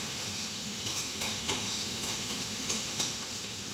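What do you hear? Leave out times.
Breaded chicken pieces deep-frying in oil in a wide stainless steel pan: a steady sizzle, with bursts of sharp clicks while tongs turn the pieces.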